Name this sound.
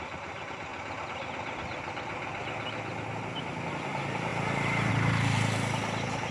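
vehicle engine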